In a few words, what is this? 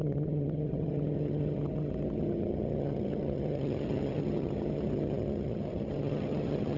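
car engine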